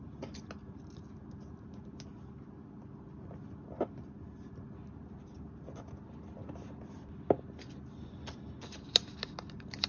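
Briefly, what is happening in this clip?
Small pieces of paper and tape handled on a desk.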